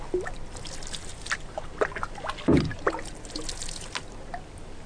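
Canoe paddles dipping and pulling through calm lake water, with small splashes and drips falling from the blades, and one low thunk about two and a half seconds in.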